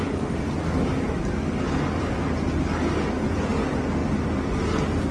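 Plastic recycling factory machinery running steadily: a continuous low hum under a loud, even rush of noise, with a few soft swells.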